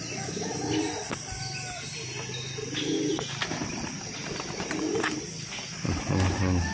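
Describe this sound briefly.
Racing pigeons cooing again and again in short low calls.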